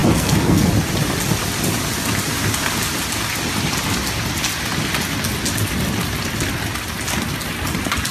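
Steady rain falling, with scattered drops ticking sharply close by. A low rumble of thunder dies away over the first second or so.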